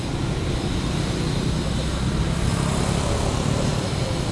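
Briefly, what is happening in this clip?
Steady low rumble of a motor vehicle engine running without pause.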